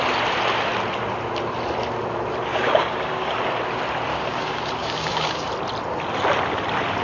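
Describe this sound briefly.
Steady outdoor hiss of moving air or water.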